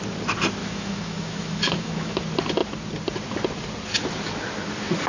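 The last of the Amazon Echo Show's startup chime dies away in the first moment, then faint scattered clicks and light scrapes of hands handling the device on a table, with a few closer together near the end.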